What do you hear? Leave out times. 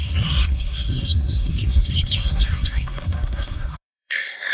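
A string of different animals' calls, each cut off abruptly.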